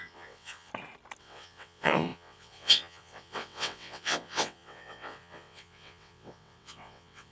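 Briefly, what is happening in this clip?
Eating at a table: chewing mixed with scattered small clicks and taps, and a metal spoon clinking in a glass bowl.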